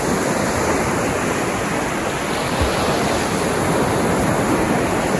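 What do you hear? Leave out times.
Small, calm waves breaking and washing up on a sandy beach: a continuous rush of surf that swells and eases slowly.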